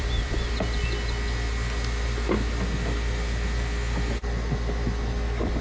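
Water from a garden hose running steadily into a bass boat's live well, with a low rumble and hiss under it. A few light knocks come as a hand works inside the well.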